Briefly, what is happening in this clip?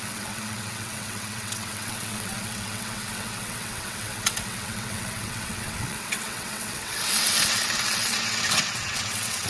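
Seafood and green onion pancake batter sizzling on a hot griddle over a steady low hum.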